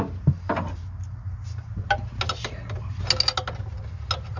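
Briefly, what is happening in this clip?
Metal clicks and scrapes of a wrench loosening the injector hard-line nuts on a Ford 7.3 IDI diesel: scattered sharp ticks.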